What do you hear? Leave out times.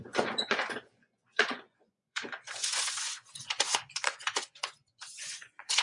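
Objects and papers being moved about on a desk: a series of knocks, clicks and rustles.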